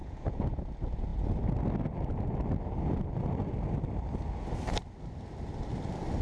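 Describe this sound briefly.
Wind rumbling steadily over the microphone during a parachute canopy descent.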